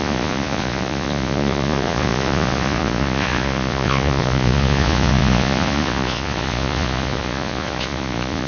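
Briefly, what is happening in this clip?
City street traffic with cars passing at low speed.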